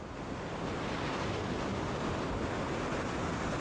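Sea surf washing, with wind buffeting the microphone: a steady hiss that builds over the first second and then holds.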